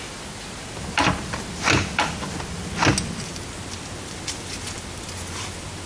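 A few sharp metallic clicks and clinks, four or five of them between about one and three seconds in, as a gloved hand handles the milling machine power feed's motor and bracket.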